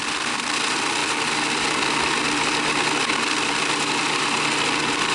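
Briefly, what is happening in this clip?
Countertop food processor running steadily, grinding a full bowl of cookies into crumbs.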